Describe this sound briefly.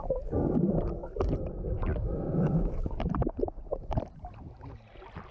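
Muffled underwater rumble and water movement from a free diver moving over a rocky riverbed, with many scattered knocks and clicks.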